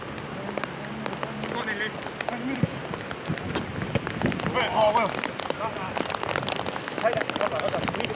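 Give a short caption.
Five-a-side football on artificial turf: short knocks of the ball being kicked and of running feet over a steady crackling noise.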